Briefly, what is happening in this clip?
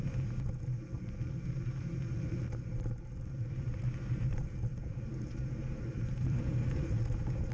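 Mountain bike riding down a dirt forest singletrack, heard from a camera mounted on the bike: a continuous low rumble of the tyres rolling over packed dirt, with steady clatter and rattling from the bike over the bumps.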